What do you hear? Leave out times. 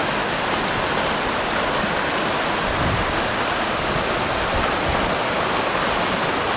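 Cascading brook in flood, swollen by tropical-storm rain, its water rushing steadily down the falls.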